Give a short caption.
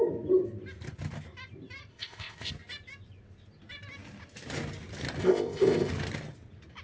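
Caged zebra finches and society finches.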